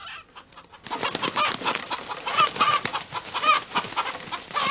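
A rooster calling in a rapid, unbroken string of short clucks, starting about a second in.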